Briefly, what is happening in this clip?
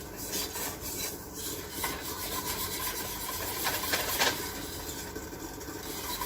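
Wire whisk stirring a cooking caramel icing mixture in a stainless steel saucepan: continuous scraping and rubbing of the wires against the pot, with a few brief sharper clinks.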